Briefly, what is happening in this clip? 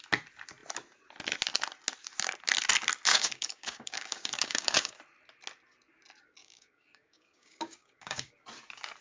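Shiny black foil wrapping of a football card pack being torn open and crinkled by hand, in three bursts of rustling with short pauses between.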